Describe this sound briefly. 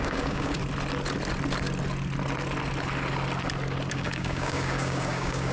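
Mountain bike ridden down a gravel track: tyres crunching and clicking over gravel with wind on the microphone and a steady low hum.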